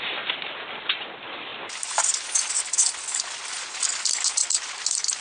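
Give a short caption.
Rusty metal parts of a Game Junior #1 camp stove being handled and worked with a screwdriver.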